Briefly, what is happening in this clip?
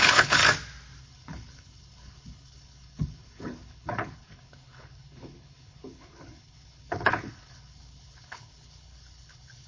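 Cordless drill driving screws into the wooden pickets and rails of a deck railing.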